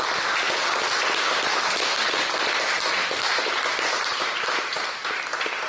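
Audience applauding. Many hands clap together, starting suddenly and thinning out near the end.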